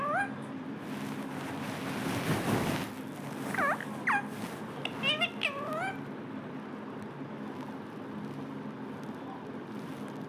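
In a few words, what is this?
parakeet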